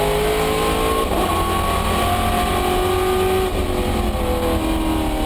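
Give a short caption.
Race car engine heard from inside the cockpit at racing speed.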